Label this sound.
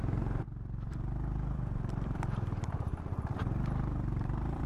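motorcycle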